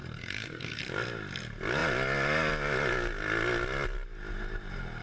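Honda ATC70 three-wheeler with a swapped-in 140cc four-stroke engine accelerating hard, heard from on board, its revs rising and dropping several times. It is loudest from about one and a half to four seconds in.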